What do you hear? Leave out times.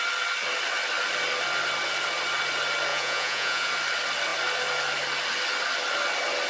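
Bernardo BF 30 G milling machine spindle running steadily with a whine while an end mill takes a 2 mm cut off an aluminium block.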